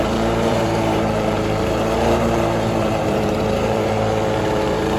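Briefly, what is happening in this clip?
Lawn Boy 22260 commercial mower's 6.5 hp two-stroke Duraforce engine running steadily, warm, its pitch wavering slightly up and down.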